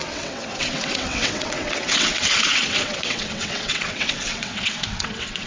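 Rustling and crinkling of cloth and the nylon straps of a combat application tourniquet as gloved hands tuck the windlass rod and strap in place, with scattered small clicks; the loudest rustle comes near the middle.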